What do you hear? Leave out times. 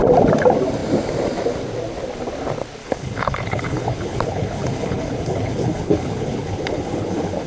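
A scuba diver breathing underwater.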